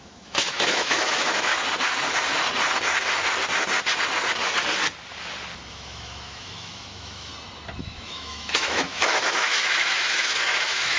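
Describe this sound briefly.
Compressed-air sandblasting gun blasting abrasive onto a moped frame.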